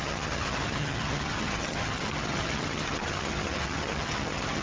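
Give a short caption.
Steady rushing outdoor noise with a few knocks and bumps from the climb.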